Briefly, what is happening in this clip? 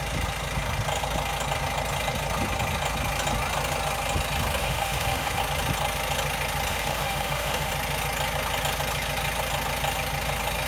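Small Deutz diesel locomotive's engine idling steadily.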